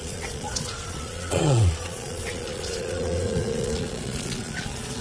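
Kitchen tap running into a sink, with a steady hum that stops about four seconds in. A brief, louder sound sliding down in pitch cuts in about one and a half seconds in.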